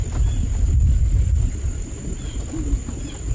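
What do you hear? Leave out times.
Insects trilling in one steady high-pitched drone.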